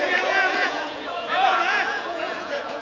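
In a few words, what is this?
shouting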